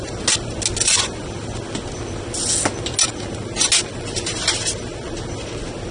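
A series of sharp clicks and taps as a clear glass sheet, a glass cutter and running pliers are handled and set down on a plastic grid cutting board, over a steady low hum.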